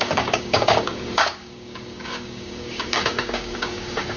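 Keystrokes on a Commodore computer's keyboard as the disk directory command is typed: a quick run of key clicks in the first second and a half, then a few more toward the end. Under them runs a faint steady hum from the Commodore 1571 drive's spindle motor, which keeps spinning because of the fault being repaired.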